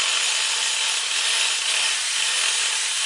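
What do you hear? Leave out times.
Table saw ripping thin hardwood strips.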